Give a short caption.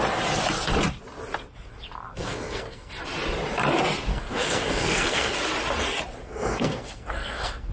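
A car's fibreboard headliner panel being pulled out through the rear hatch opening, scraping and rubbing against the trim and seals with repeated knocks and clicks.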